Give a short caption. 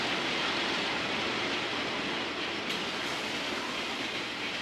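TranzAlpine passenger train and its shunting locomotive rolling slowly past along the platform.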